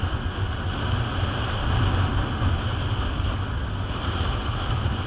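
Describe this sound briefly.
Wind rushing and buffeting over the microphone on a moving Peugeot Metropolis 400cc scooter, with the scooter's engine running underneath.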